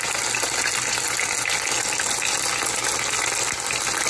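Chicken pieces frying in hot olive oil in a saucepan: a steady sizzling hiss with scattered small crackles and pops.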